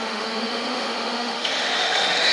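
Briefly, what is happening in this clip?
Radio-controlled model truck driving through sand, with a steady truck-engine sound and a motor whine.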